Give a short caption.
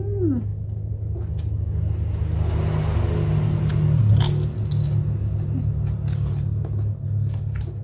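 Close-up chewing and crunching of food eaten by hand, with sharp crunches scattered through it, over a steady low hum.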